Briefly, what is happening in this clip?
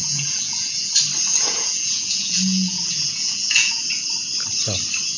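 Wet squelching and rustling as a rubber-gloved hand kneads and mixes raw fish pieces with shredded leaves in a plastic basin, for pekasam. Steady insect chirring runs underneath.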